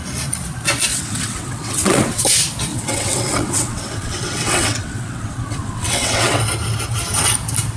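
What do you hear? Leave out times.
Craft knife scraping and rasping as it cuts felt around the rim of a cast iron turntable platter, with quiet rubbing as the platter is shifted on a wooden board. Scattered small clicks and a few sharper taps.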